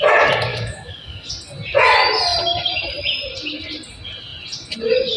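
A two-day-old chick peeping, a few short calls with pauses between.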